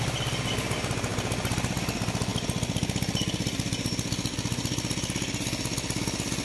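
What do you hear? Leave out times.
A diesel engine running steadily with a low, even throb.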